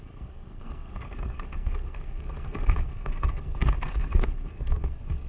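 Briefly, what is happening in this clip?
KTM 530 single-cylinder four-stroke dirt bike running on a rough dirt track, with several clattering knocks as it goes over the bumps.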